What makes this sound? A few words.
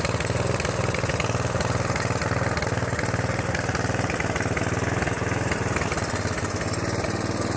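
ATV engine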